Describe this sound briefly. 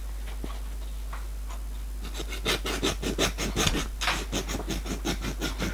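A small hand file rasping in short strokes across the edges of a small machined metal part, deburring the sharp edges. The strokes come in runs.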